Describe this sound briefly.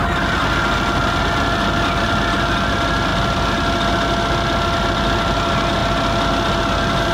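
Truck engine idling steadily.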